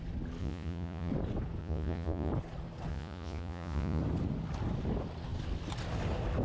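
Steady wind buffeting the microphone, with waves washing against granite jetty rocks.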